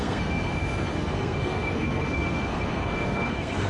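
Steady low rumble and hiss of background noise in a large airport terminal hall, with a thin, steady high tone that comes in just after the start.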